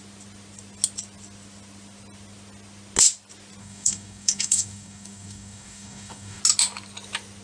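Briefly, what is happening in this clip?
Metal tooling being handled by hand: scattered small clinks and clicks as an end mill, collet and tool holder are fitted together.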